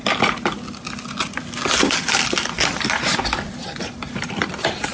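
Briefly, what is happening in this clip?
Cardboard blind box and its paper and foil packaging being torn open and crinkled by hand, in irregular short rips and rustles.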